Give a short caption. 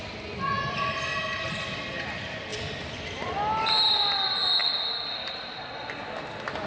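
Handball bouncing on a wooden sports-hall floor during play, with players' high-pitched shouts and calls ringing out in the large hall.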